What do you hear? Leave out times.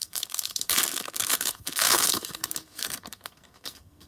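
Wrapper of a 2020 Topps Series 1 baseball card pack crinkling and tearing as it is ripped open by hand.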